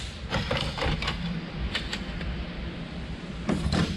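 Scattered plastic and metal clicks and knocks as cooling fans are worked loose and pulled out of a rack server's metal chassis, with two louder knocks near the end.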